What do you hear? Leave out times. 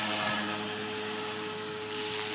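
Align T-Rex 450 Pro V2 electric RC helicopter spooling up.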